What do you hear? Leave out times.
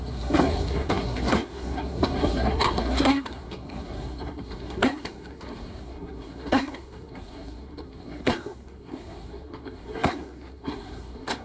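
Hydraulic post driver mounted on a forklift hammering a wooden straining post into the ground: sharp blows over the forklift's engine running.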